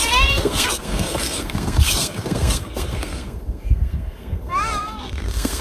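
Footsteps crunching in snow over a low wind rumble on the microphone, with a high, distant voice calling out "hey" near the start and again about four and a half seconds in.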